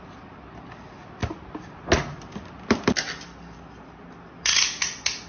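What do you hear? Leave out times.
A cardboard toy box being handled and opened by hand: irregular taps, knocks and scrapes of the cardboard, a utility knife cutting into the box, and the rustle of the cardboard insert as the toy is freed from its wire ties.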